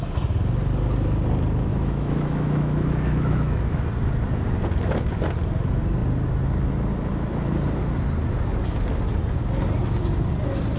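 Motorcycle engine running steadily from the rider's point of view, its note shifting slightly as it speeds up and eases off. Heavy wind noise buffets the action camera's microphone.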